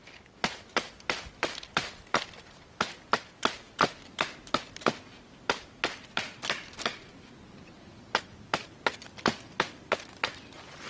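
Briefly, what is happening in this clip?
Hatchet head knocking on the top of a wooden stake again and again, driving it into the soft ground.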